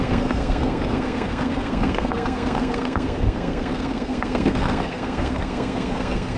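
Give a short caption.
Wind rushing over the microphone and mountain-bike tyres rolling fast on a dirt road, with a few short knocks from the bike over bumps.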